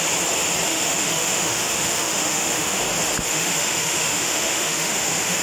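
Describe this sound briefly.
Steady rain falling on a pond and wet ground, a constant hiss.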